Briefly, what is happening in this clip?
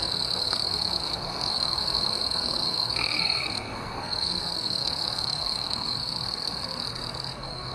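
Night forest ambience: a steady, high-pitched insect chorus.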